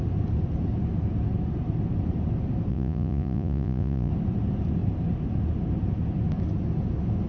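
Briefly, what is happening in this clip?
Cabin noise of a Boeing 787-9 Dreamliner in cruise at about 38,000 ft: a steady, even low rumble of airflow and engines.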